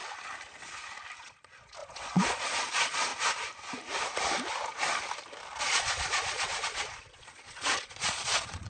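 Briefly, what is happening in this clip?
Muddy water sloshing and splashing as a round sieve is swirled and shaken in shallow water to wash gravel, with stones rattling on the sieve's perforated metal bottom. The sound comes in swelling waves with a couple of sharper knocks.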